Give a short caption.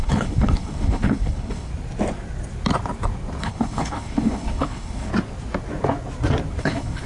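Plastic clicks, knocks and scrapes as a Bossman 18-litre wet-and-dry vacuum is handled.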